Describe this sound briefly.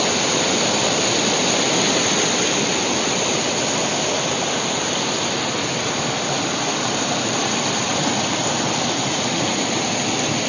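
Rain-swollen, muddy river in flood rushing fast and turbulent, a steady loud roar of water.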